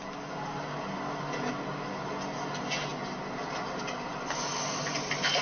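A steady low hum of several even tones under a noisy rush, played back through a TV's speakers, swelling to a louder hiss near the end.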